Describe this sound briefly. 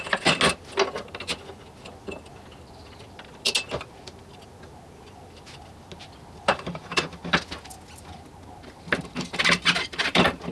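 Parts of a wooden frame saw being handled and fitted together on a workbench: the steel blade, wooden arms and metal tension rod clink and knock against each other and the bench. There are scattered single clicks and knocks.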